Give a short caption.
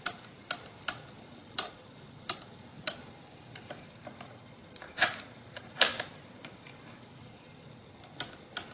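Monroe Model K mechanical calculator's mechanism clicking as its stepped drums and gears turn.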